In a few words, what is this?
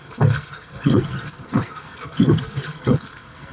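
windshield wiper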